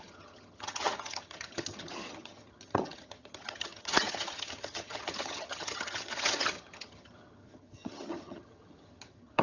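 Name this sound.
plastic bag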